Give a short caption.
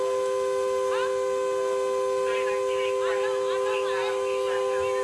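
A car horn sounding continuously on two steady notes from the burning car, never letting up. Short high chirps and squeals come and go over it.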